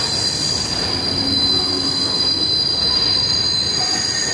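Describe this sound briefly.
New York City Subway train on the elevated IRT White Plains Road Line, its steel wheels squealing in several high steady tones over the rumble of the cars.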